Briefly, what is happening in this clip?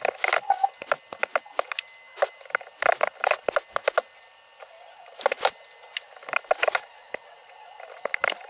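Keys clicking on a computer keyboard in irregular bursts with short pauses, as lines of code are typed.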